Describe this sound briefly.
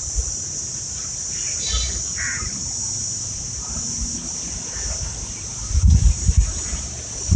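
Outdoor ambience: a steady high-pitched insect drone with a few faint bird chirps.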